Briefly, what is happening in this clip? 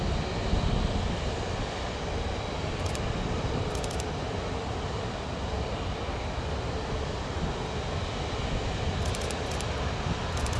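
Airbus A380-800's four Rolls-Royce Trent 900 turbofans at low taxi power: a steady rumble with a faint high whine as the jet taxis and turns.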